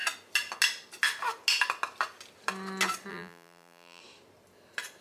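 A metal knife blade stirring a wet citrus herb rub in a bowl: quick clinks and scrapes against the bowl, dense for about three seconds and then sparser.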